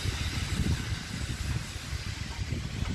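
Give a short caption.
Steam locomotive letting off steam.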